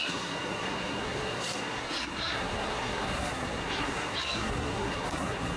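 Birds calling: a few short, harsh caw-like cries, the clearest right at the start and about four and a half seconds in, over a steady low rumble.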